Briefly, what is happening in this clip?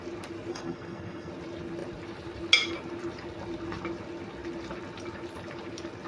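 Pork knuckles simmering in sauce in a pot, bubbling steadily under a low steady hum.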